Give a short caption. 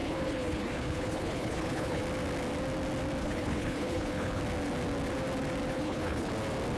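ZMR250 mini-quadcopter's electric motors and propellers whining in flight, a steady tone that wavers in pitch with the throttle and dips briefly a couple of times, over a rushing noise. The sound is loud and distorted.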